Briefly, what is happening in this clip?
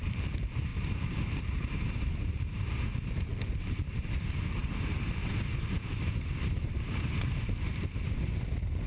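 Steady low rumble and hiss of road and wind noise from a vehicle driving at speed along a highway.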